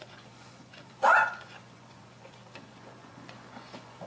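A dog barks once, a single short bark about a second in, followed by faint small taps.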